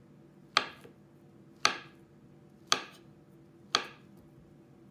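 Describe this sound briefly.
Kitchen knife slicing a peeled banana on a wooden cutting board.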